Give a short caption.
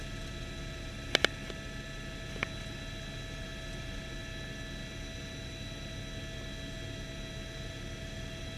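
Cabin noise of a light helicopter in flight, heard from inside the cockpit: a steady rumble of rotor and engine with a constant whine. A few sharp clicks are scattered through it.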